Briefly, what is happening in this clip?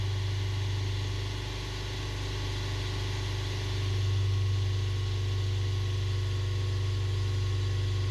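VW T5 van engine idling steadily while it warms up to operating temperature.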